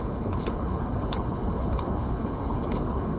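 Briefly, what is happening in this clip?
A cat eating dry food close to the microphone.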